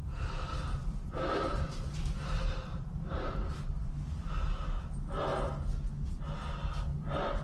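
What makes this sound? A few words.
breathing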